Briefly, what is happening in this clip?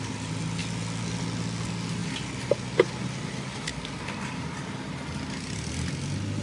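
A motor running steadily with a low hum whose pitch shifts a little now and then, with a few sharp knocks of plaster mould pieces being handled.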